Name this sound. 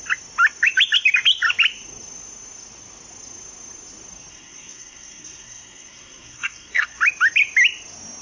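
bulbul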